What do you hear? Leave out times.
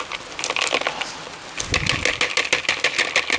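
Chunky orchid potting substrate being scooped by hand and worked into a plastic pot, crackling and scraping.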